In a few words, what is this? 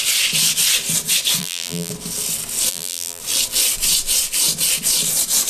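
grinding stone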